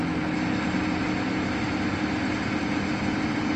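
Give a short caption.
Kobelco 220 excavator's diesel engine running steadily, with a constant hum.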